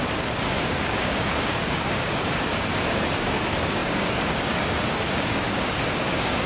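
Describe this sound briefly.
Monsoon floodwater pouring over a low concrete weir and churning down a rocky river channel: a loud, steady rush of white water with no letup.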